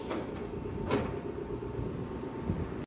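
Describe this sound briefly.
Meitetsu electric commuter train pulling into the station.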